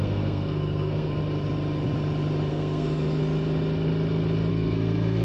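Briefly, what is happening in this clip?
Motorcycle engine running at steady highway cruising speed under wind and tyre noise.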